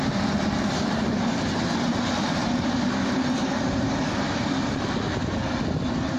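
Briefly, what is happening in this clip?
Tractor and ROC RT 1000 belt merger running steadily as a loud, unbroken machinery drone while they gather cut wheat for silage.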